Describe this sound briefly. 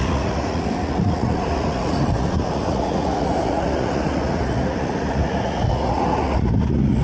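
Road traffic passing a street crossing: a steady rumble of vehicles.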